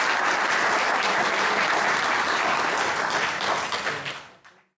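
Audience applauding, a dense patter of many hands clapping that fades away to silence near the end.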